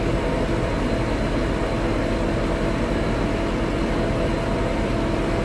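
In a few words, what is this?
truck crane hydraulics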